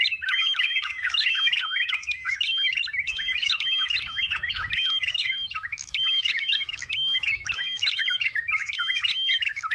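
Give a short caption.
Yellow-vented bulbuls chattering noisily.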